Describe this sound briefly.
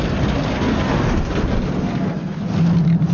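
Bobsled running at speed down an ice track: a continuous loud rumble and scrape of the runners on the ice.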